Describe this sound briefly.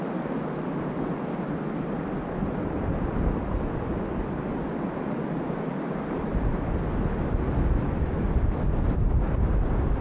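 Wind buffeting the microphone, a steady rushing noise with a heavy low rumble.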